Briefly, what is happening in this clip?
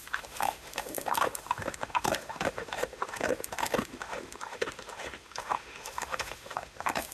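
A dog sniffing and licking at a treat on concrete, making an irregular run of wet mouth clicks and smacks as it tries to pick it up.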